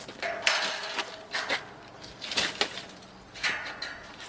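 Old bicycle clanking and rattling as it is set down against a metal railing: a run of about six sharp metal knocks and rattles, each with a short ring.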